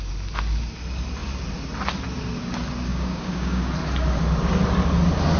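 A motor vehicle's engine running nearby as a steady low rumble, growing louder over the last couple of seconds, with a few faint ticks.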